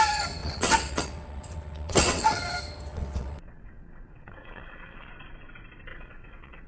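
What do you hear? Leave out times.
BMX bike on a skatepark ramp, played back slowed down.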